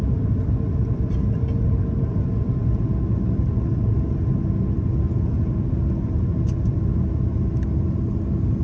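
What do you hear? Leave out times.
Airliner cabin noise on descent: a steady roar of engines and rushing air, with a few steady tones from the engines.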